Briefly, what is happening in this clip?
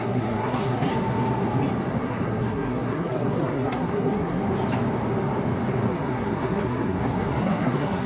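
Interior running noise of a JR East E233-3000 series electric train at speed: a steady rumble of wheels on rail, with faint steady tones from the traction motors.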